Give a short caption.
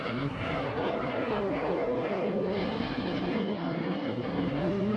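Boeing 737-800's CFM56-7B turbofan engines at climb power just after take-off: a loud, steady jet roar.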